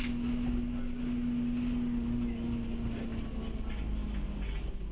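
Bus engine and drivetrain running as the bus drives, heard from inside the passenger saloon: a steady low drone with road rumble. A steady whine fades out about halfway through.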